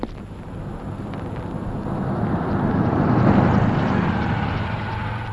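A motor vehicle driving up, its engine and road noise swelling to a peak about three seconds in, then easing off.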